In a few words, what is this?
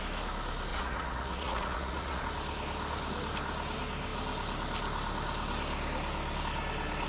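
vehicle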